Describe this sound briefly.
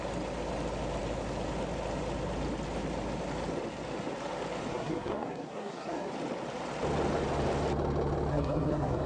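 Diesel engines running steadily.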